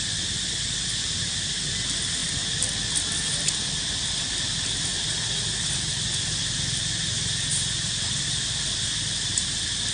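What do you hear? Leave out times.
Steady chorus of insects, a constant high buzz that does not let up, over a steady low rumble.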